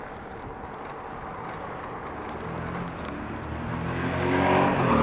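Motorcycle engine approaching and accelerating hard, its note rising and growing louder through the second half, over steady wind noise on the microphone.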